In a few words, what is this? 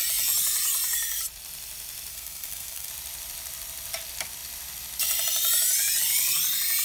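belt sharpener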